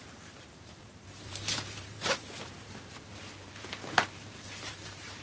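Nylon webbing strap being threaded and pulled through a plastic backpack buckle: a soft sliding rasp with a few short sharp ticks of the plastic, the sharpest about three and a half seconds in.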